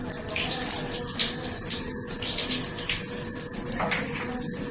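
Panch phoron seeds frying in hot oil in a steel kadai: a steady sizzle with scattered sharp crackles as the seeds pop and splutter.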